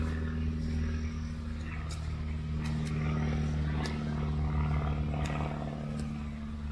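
A steady low mechanical hum, with a few short high chirps over it.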